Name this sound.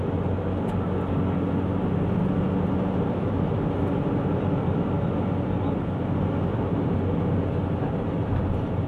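vehicle interior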